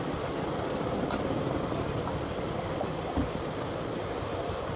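Steady rumbling street traffic noise, with a few short knocks.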